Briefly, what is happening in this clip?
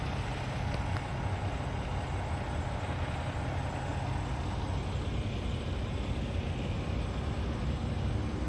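Diesel engine of a 2016 Freightliner Cascadia semi tractor idling steadily, a low, even rumble.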